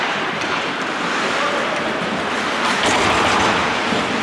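Crowd of spectators cheering and shouting in a gym, the noise swelling about two and a half seconds in, with a few sharp knocks.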